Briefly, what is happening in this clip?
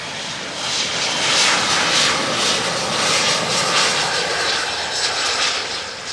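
Boeing 737-500's CFM56-3 turbofan engines at takeoff power as the jet runs down the runway past the listener.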